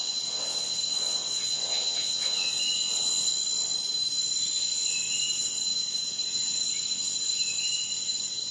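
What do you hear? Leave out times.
Nature ambience.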